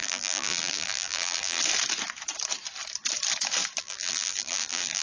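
Scissors cutting open a metallised plastic snack packet, the packet crinkling and crackling continuously as it is handled and cut.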